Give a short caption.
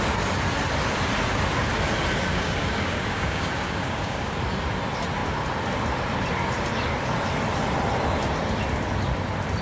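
Light city road traffic: cars and motorcycles driving past, a steady hum of engines and tyres.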